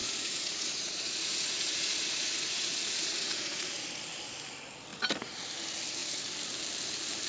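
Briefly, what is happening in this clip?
New York strip steaks searing in avocado oil on a camp-stove griddle: a steady loud sizzle.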